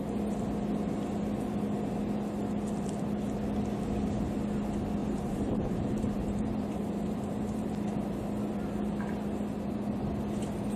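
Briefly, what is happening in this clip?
An engine running steadily.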